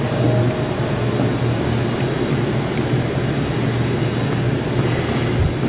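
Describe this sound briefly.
Steady low hum with a thin, faint high-pitched whine above it: the background hum of a quiet room, with a few faint short knocks now and then.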